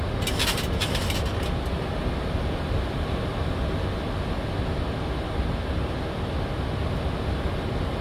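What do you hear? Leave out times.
Steady rushing cockpit noise of a Boeing 737-800 in flight, heaviest in the low end.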